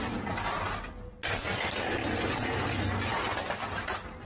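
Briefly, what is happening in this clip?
Poker chips clattering and clinking against each other as a coin pusher machine's sweeping shelf shoves the heaped chips across the playfield: a dense, continuous clatter of many small clicks.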